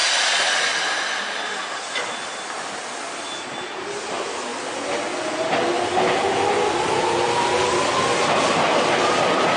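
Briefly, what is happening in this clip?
Tokyu 8500 series electric train pulling out of a station.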